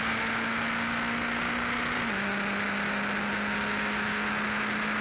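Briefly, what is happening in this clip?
Formula 4 race car engine heard onboard at high revs, its pitch climbing slowly in each gear and dropping sharply at four upshifts.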